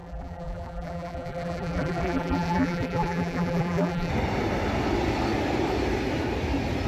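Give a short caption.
Freight train of covered hopper wagons passing close by on a curve.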